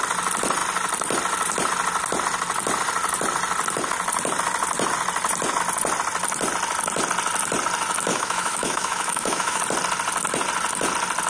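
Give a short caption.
Miniature M19 vertical four-stroke hit-and-miss engine running slowly with a flying ball governor.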